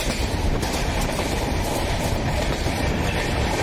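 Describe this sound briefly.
LHB passenger coach running at speed, heard from its open doorway: a steady, loud rumble of wheels on the rails with wind rush and occasional clatter over rail joints.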